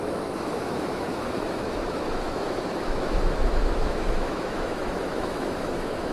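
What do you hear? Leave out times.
Steady rush of river water pouring over a low concrete dam spillway.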